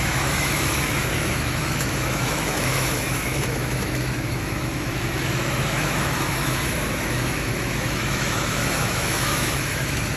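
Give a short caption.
ATV engine running steadily while riding, with a constant rush of noise over it.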